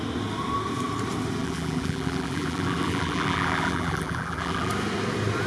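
Steady low rumble of motor vehicle traffic, with a few faint short high squeaks over it.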